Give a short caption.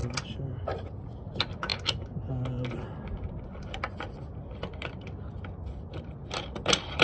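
Irregular clicks and taps of small metal and plastic parts being handled: a washer going onto a bolt and a plastic tightening knob being threaded on against the sharpener's plastic bracket.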